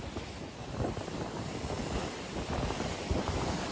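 Strong head-on wind buffeting the microphone over sea swell breaking and washing against the rocks, in gusts that grow a little louder towards the end.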